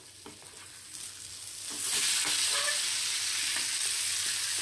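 Besan-battered bread pudla with its vegetable topping flipped with a spatula onto the buttered non-stick pan. A sharp tap and a few lighter scrapes of the spatula come first, then loud, steady sizzling sets in about one and a half seconds in as the topped side meets the hot butter.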